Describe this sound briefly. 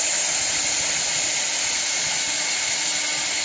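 Two HQD 6 kW air-cooled spindles of a double-head wood CNC router running at high speed and routing pockets into a wood board, a steady high whine with cutting noise.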